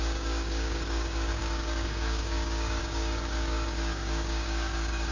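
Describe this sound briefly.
A motor running steadily.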